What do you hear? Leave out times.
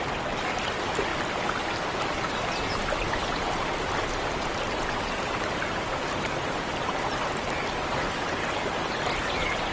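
Rushing water of a mountain stream, a steady even hiss that does not let up.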